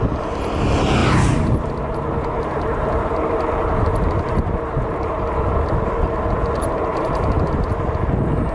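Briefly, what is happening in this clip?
Steady riding noise of a Cyrusher Ranger fat-tyre e-bike on the road, a hum from motor and tyres.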